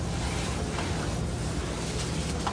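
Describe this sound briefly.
Cloth wiping across shiny vinyl wallcovering, smoothing the freshly hung sheet flat.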